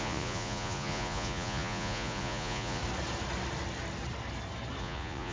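Hobart LXIH high-temp undercounter dishwasher running its cycle: a steady, rain-like hiss of water spraying inside the closed cabinet. The hiss thins out a little near the end.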